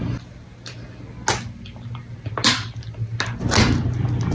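Three short, sharp clicks about a second apart, with a fainter one before them, over a faint steady low hum.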